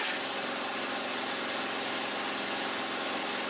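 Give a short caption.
Homemade firewood processor's hydraulic power unit running steadily at a constant pitch.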